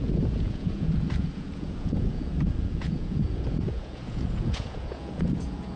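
Wind and handling rumble on an action camera's microphone, with irregular low thumps and scattered sharp clicks as the angler moves and tugs at a snagged fishing line.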